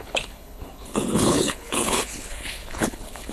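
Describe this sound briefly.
Close-miked eating sounds: a person biting and chewing spicy noodles and fried dumpling pieces.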